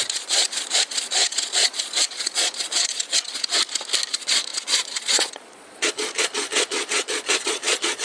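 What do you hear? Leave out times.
Wooden-framed bow saw cutting through a birch wood blank in fast, even back-and-forth strokes.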